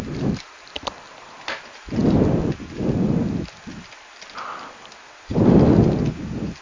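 A person's breathing close to the microphone: three slow breaths about three seconds apart, with a few faint clicks between them.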